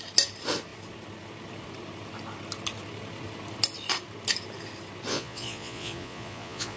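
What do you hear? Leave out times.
A metal spoon clinking and scraping against a glass bowl as someone eats soup. The clinks are sharp and irregular, some coming in quick clusters of two or three.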